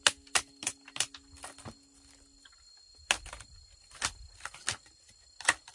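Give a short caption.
A machete chopping and splitting bamboo.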